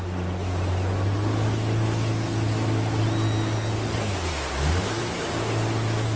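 Outboard jet motor running steadily, its engine speed dipping and coming back up about halfway through. Rushing water from the rapids and wind noise run underneath.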